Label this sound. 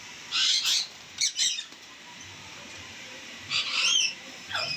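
parrot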